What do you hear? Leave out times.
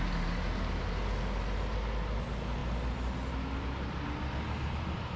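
Marcopolo G7 1800 DD four-axle double-decker coach pulling away, its diesel engine running under load with a low rumble.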